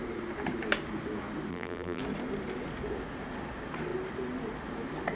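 A few irregular sharp clicks and light knocks from handling a homemade cardboard-and-tape motor rig, over a faint murmur of voices in the room.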